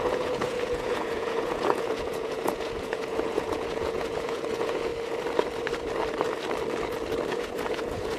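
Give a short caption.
A small motor running steadily: a constant whine with many light, fast ticks over it.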